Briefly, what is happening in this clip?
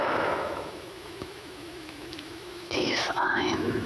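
A woman breathing slowly and deeply close to a sensitive ASMR microphone.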